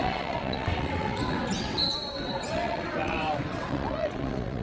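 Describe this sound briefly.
Basketball bouncing on a hardwood gym floor during play, with a few sharper knocks, under steady spectator chatter echoing in a large gymnasium.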